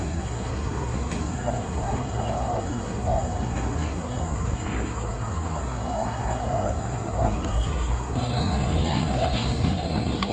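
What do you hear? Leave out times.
An animal calling.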